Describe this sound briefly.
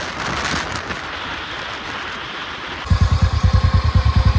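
Wind rushing over the microphone.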